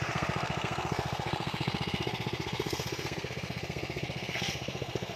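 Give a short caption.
Trâu Vàng walk-behind multi-purpose tiller's small single-cylinder engine running steadily, with a fast, even firing rhythm.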